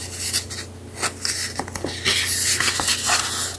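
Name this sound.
paper pages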